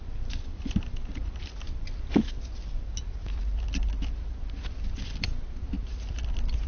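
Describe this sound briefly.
Small clicks and taps of gloved hands and tools handling a metal engine main bearing cap bridge.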